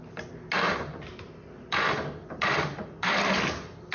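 Handheld immersion blender run in about five short pulses, puréeing shrimp into a creamy soup in the pot.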